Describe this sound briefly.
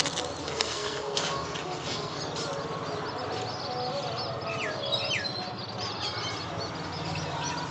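Outdoor ambience of many short, high chirps over a low steady hum, with a few sharp clicks.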